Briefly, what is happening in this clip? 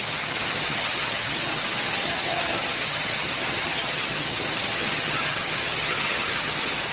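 Steady rushing of a small waterfall.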